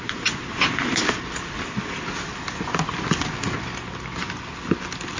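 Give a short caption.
Plastic bags crinkling and rustling as a cat pushes its way between them and cardboard boxes.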